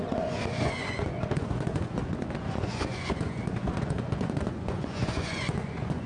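Fireworks display: dense, irregular crackling and popping of bursting shells and fountains, with a few high whistles that fall in pitch.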